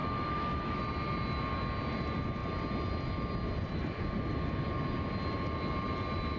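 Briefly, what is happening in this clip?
The three General Electric CF6-50 turbofans of a McDonnell Douglas MD-10-30F running at taxi power as the jet rolls along the taxiway. A steady jet rumble carries a high whine that holds on one pitch, with fainter, higher tones above it.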